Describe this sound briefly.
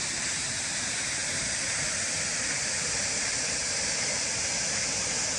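Karute River rushing over rocks and its waterfall pouring into the pool below: a steady, full rush of water.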